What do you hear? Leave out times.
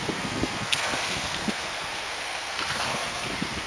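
Steady rush of flowing river water.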